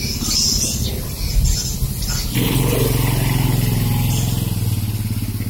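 A motorcycle engine starts up close about halfway through and runs with a steady pulsing beat, easing slightly toward the end. Before it comes in, high twittering chirps of the swiftlet flock can be heard.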